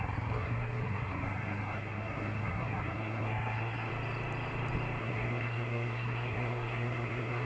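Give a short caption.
Yamaha MT-03 motorcycle engine running at low road speed.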